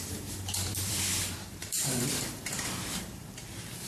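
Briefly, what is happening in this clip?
Clicks and knocks of a tripod's legs being unclipped from a camera dolly and handled.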